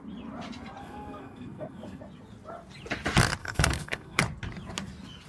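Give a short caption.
A rooster's faint, soft clucking.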